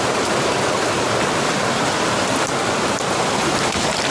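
Rain-swollen mountain stream rushing over rocks in a steady rush of water, with a few light clicks about two and a half to four seconds in.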